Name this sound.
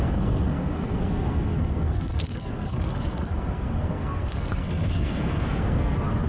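jingling metal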